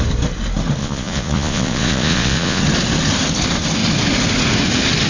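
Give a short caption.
Jeep Wrangler crawling down a rocky ledge: the engine runs low while the tyres crunch over loose rock, growing louder as it comes closer.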